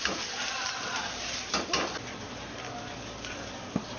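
Cabbage sizzling as it is stir-fried in an iron wok, with a metal ladle scraping and knocking against the wok a few times; the sharpest knock comes near the end.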